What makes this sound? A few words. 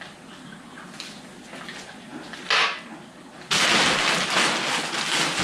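plastic bag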